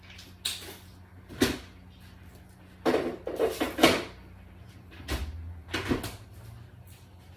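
Irregular handling knocks and clicks: a single knock, then a quick cluster of them about three to four seconds in, a low thump and one more knock, over a steady low hum.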